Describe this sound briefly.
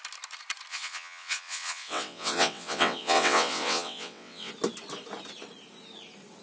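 Irregular clicks, taps and rattles of a screwdriver and the plastic control-panel parts of a Sharp twin-tub washing machine as the panel's screws are taken out and the panel is lifted off.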